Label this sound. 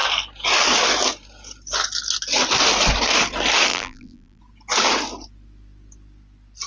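plastic bag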